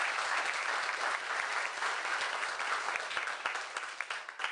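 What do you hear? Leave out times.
A small audience applauding.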